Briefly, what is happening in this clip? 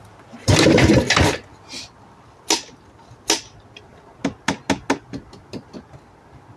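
1990 Yamaha YZ490 single-cylinder two-stroke dirt bike being kicked over.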